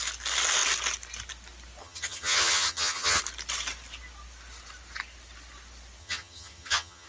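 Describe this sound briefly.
Headphone packaging being unpacked by hand: paper and packing material crinkling and rustling in bursts.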